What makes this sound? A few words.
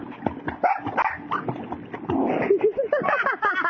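dog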